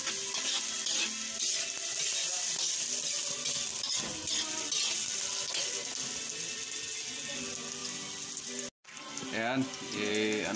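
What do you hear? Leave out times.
Chopped onions and garlic sizzling in hot oil in a wok, with a spatula scraping and knocking against the pan again and again as they are stirred.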